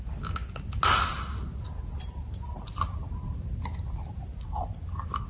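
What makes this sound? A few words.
chalk chewing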